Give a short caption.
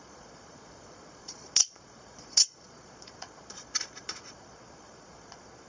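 Out-the-front automatic spring knife firing and retracting its blade, each action a sharp snap.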